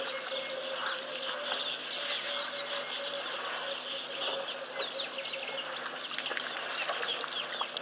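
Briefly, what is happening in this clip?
Dense chorus of many small birds chirping and calling over one another, with a steady hum underneath.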